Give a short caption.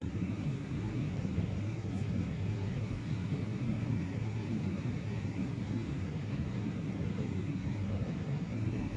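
Steady low rumble of engine and airflow noise inside the cabin of an easyJet Airbus A320-family airliner during its descent.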